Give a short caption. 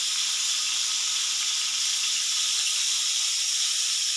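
Stuffed baby eggplants frying in hot oil in a nonstick pan.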